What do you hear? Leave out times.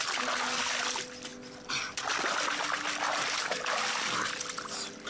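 Heads of napa cabbage being plunged and shaken hard in river water by hand, splashing and sloshing in about four long bursts with short pauses between.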